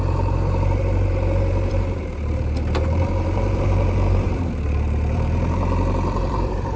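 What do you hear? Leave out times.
JCB 3DX backhoe loader's diesel engine working as the machine scoops and carries soil in its front bucket, the engine note stepping up and down several times with throttle and hydraulic load.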